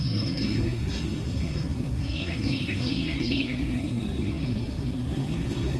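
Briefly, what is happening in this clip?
Songbird singing.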